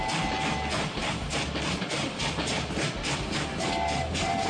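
Electric train horn sounding a two-note chord: one blast that stops about half a second in, then a short toot about three and a half seconds in and a longer blast right after it. Under it runs a fast, even clickety-clack of wheels on rail joints.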